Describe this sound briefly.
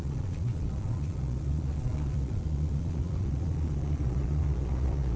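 Light aircraft's engine and propeller droning steadily and loudly in flight, a low hum over a constant rush of air.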